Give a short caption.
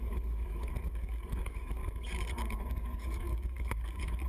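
Steady wind rumble buffeting a GoPro action camera's microphone on a fast mountain-bike descent over a dirt trail, with scattered knocks and rattles from the bike over bumps.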